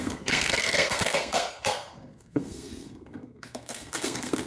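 Double-sided tape pulled off a handheld tape dispenser with a noisy rasp, twice, with small clicks and crinkling of wrapping paper as it is pressed onto a gift box.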